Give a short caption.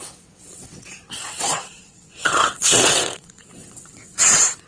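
French bulldog snorting and snuffling in short, irregular bursts.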